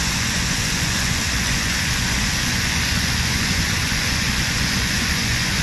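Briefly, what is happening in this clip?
Water spilling over the steps of a concrete cascade fountain into a pool: a steady rushing splash.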